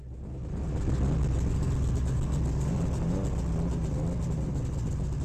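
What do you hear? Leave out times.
Ski-Doo snowmobile engine running under throttle, its pitch rising and falling several times, over a steady rush of wind and track noise.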